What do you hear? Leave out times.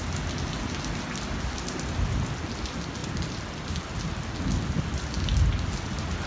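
Steady rain falling, with scattered ticks of drops striking hard surfaces.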